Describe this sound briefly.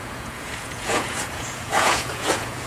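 Metal clicks and clanks with a few short squeaks as an old upright steam engine is turned over by hand toward bottom dead center to check its valve timing.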